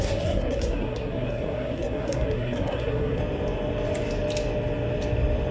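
Silicone spatula lifting fried potato slices and vegetables from a frying pan onto a plate, with scattered light clicks and soft squelches of food, over a steady low hum.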